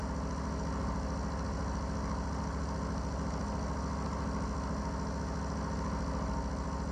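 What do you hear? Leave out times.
Small milling machine running while its cutter takes a cut along a mild steel block.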